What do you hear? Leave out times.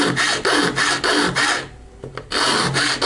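A round metal file rasping back and forth on the edge of a hard plastic adapter case, cutting a notch for the cable.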